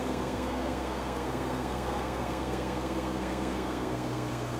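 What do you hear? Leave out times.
Single-engine light aircraft's piston engine and propeller droning steadily, heard inside the cockpit during the landing approach.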